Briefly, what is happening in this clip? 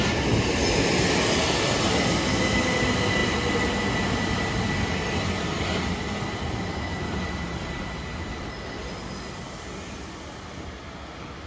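Electric multiple-unit train passing close and running on into the station. Its motor whine falls in pitch.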